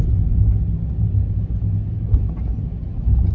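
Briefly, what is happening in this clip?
Cabin running sound of a Toyota HiAce minibus (GDH223B, 2.8 L diesel) on the move: a steady engine and road rumble that swells and eases with the driving.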